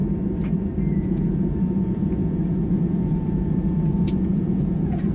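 Steady low cabin rumble inside an Airbus A320 taxiing on the ground, with a faint steady whine above it.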